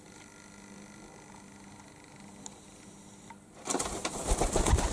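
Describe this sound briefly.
A quiet room.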